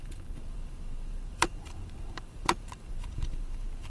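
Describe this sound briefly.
Plastic battery door of a Nokia Lumia 822 phone snapping into place, seating securely.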